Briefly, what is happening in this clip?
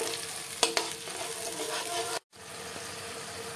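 Ground spice paste sizzling in oil in a kadhai over a low flame, being fried until it releases its oil. A spoon scrapes and knocks against the pan now and then as the paste is stirred.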